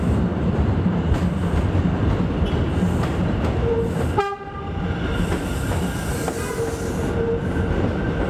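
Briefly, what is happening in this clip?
New York City subway trains running through stations, wheels rumbling over the rails with a clickety-clack, a sudden brief break in the sound.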